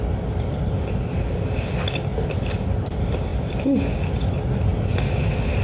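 A person chewing a bite of crisp hazelnut-cream wafer with peanut pieces: faint crunching and mouth sounds, with a short falling hum about three and a half seconds in.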